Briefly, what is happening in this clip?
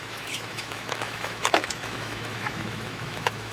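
Rain pattering on a camping tent, with irregular single drop taps over a steady hiss.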